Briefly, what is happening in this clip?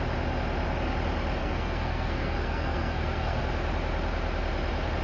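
A fishing boat's engine running steadily under way, a continuous low drone.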